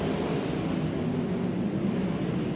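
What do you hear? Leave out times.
Sprint car V8 engines running hard at race pace, several cars together.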